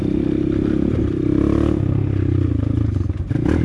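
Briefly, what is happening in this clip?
Motorcycle engine running steadily while under way, with clattering.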